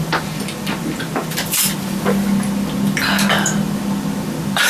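Juice being drunk from plastic bottles: faint swallowing and small wet clicks, with a short slurp about two seconds in and a breath out a little later. A voice comes in right at the end.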